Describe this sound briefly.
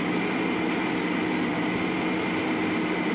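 JCB 3DX backhoe loader's diesel engine running steadily while the backhoe arm digs: a constant engine drone with a few steady tones that barely change in pitch.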